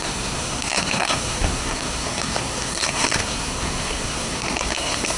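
Scissors cutting open a foil trading-card pack, the foil wrapper crinkling as it is handled. Short crackles and snips come in several clusters.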